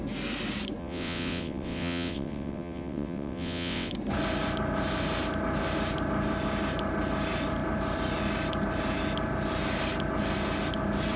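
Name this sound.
airbrush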